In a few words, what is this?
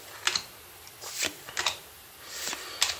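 trading cards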